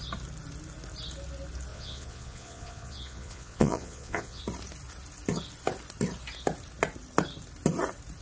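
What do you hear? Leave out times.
Chopped onion and tomato sizzling as they fry in hot oil with cumin and mustard seeds in a kadhai over a wood fire.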